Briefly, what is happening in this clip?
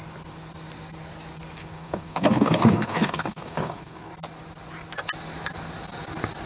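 Steady high-pitched drone of an insect chorus (crickets).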